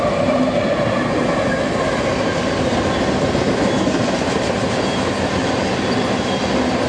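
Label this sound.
freight train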